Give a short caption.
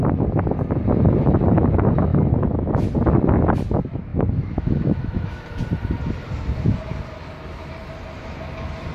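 Wind buffeting the microphone: a loud, uneven rumble that swells and dips, with a few brief clicks.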